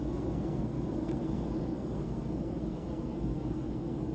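Steady in-flight cabin noise of a Boeing 737 heard from a window seat over the wing: a constant low drone of engines and rushing air.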